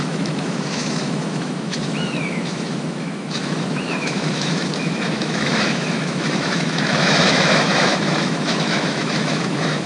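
Rustling and flapping of a large tarp as it is pulled out and shaken open, loudest about six and a half to seven and a half seconds in.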